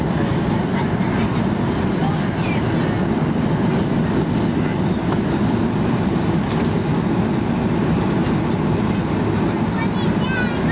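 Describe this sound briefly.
Steady, loud cabin roar of a Boeing 737-8200 on its landing approach, heard at a window seat over the wing: the engines and the rush of air blend into an even, low rumble.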